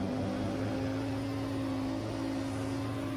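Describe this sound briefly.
John Deere X570 lawn tractor's engine running with its front-mounted snowblower working, played at double speed so the pitch is raised.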